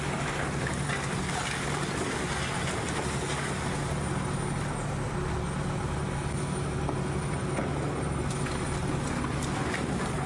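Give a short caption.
Hitachi hydraulic excavator's diesel engine running steadily under load while it tears down a concrete apartment wall, with scattered crunching and clattering of breaking concrete and falling debris over the drone.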